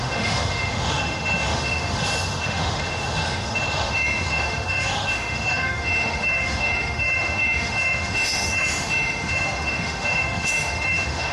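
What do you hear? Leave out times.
Long freight train of enclosed autorack cars rolling past.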